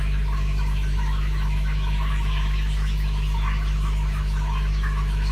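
Steady trickling and bubbling of aquarium water over a low, constant hum, as from the tank's filter running.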